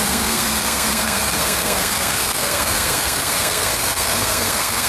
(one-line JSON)
{"title": "Park Planty, Białystok, Polska - fontanny-Park Planty", "date": "2013-05-07 19:18:00", "description": "podświetlane fontanny w Parku Planty", "latitude": "53.13", "longitude": "23.17", "altitude": "146", "timezone": "Europe/Warsaw"}